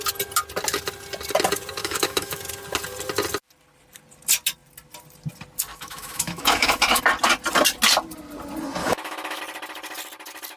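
A cloth rubbing and wiping down a PVC pipe assembly with acetone: repeated rubbing, rustling and small knocks, with two abrupt cuts in the sound. Near the end, masking tape pulled off its roll with a steady rasp.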